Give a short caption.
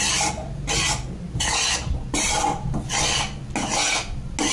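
A spatula scrapes the bottom of a kadhai, pushing dry wheat flour around as it roasts in a little ghee.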